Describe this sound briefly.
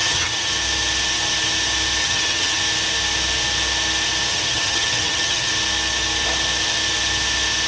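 A machine's electric motor running steadily, with a constant whine of several fixed tones over a hiss.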